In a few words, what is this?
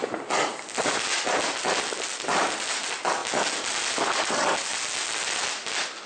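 firework battery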